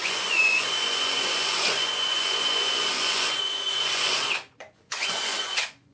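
Power drill boring a hole down into a thick wooden workbench top. A short blip is followed by a steady whining run of about four and a half seconds, then one more short burst.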